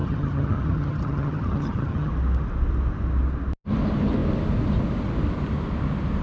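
Steady outdoor background rumble and hiss, cut off for an instant about three and a half seconds in.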